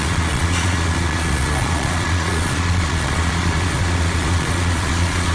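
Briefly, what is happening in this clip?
Steady low rushing noise of a commercial kitchen's exhaust hood and wok stove.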